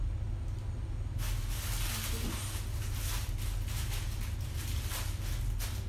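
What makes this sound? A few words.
plastic packaging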